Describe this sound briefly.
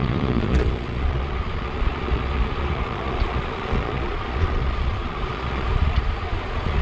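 Wind rushing over the camera microphone and road-bike tyres humming on tarmac at about 40 km/h in a riding bunch.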